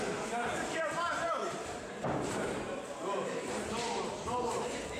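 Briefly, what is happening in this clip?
Boxing gloves landing punches on body and headgear during heavyweight sparring: a scatter of sharp thuds and slaps, heard over continuous background voices.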